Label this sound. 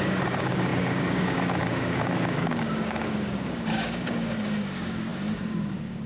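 snowmobile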